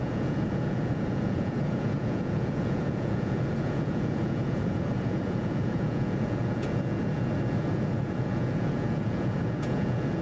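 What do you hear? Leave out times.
Steady in-flight cabin noise of an Airbus A350-900: a low, even drone of its Rolls-Royce Trent XWB engines and rushing air along the fuselage, with faint steady tones above it.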